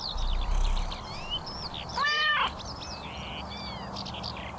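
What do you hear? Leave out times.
Many small birds chirping and twittering.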